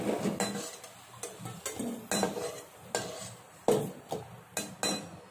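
Metal spatula scraping and clinking against a steel kadai as fried potato pieces are lifted out of the hot oil, with sharp scrapes about twice a second. The oil sizzles faintly between the strokes.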